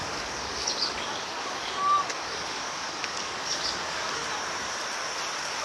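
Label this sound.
outdoor ambience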